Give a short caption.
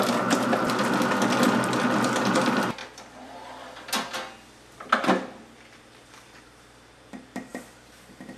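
Commercial planetary stand mixer running, its flat beater churning butter and sugar for cookie dough in the steel bowl.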